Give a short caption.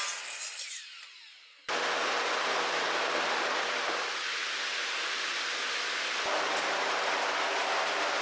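A power saw cutting 2x6 pine tongue-and-groove decking boards, running steadily through the wood.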